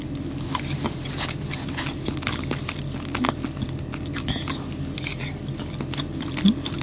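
A person quietly chewing teriyaki-glazed salmon, with small clicks and scrapes of a metal fork against a plastic plate.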